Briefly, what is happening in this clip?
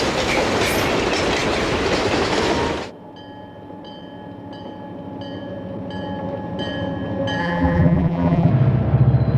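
Southern Pacific diesel freight locomotives. First comes a loud close pass with rumble and clatter.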